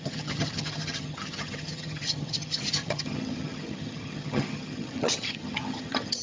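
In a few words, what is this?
sander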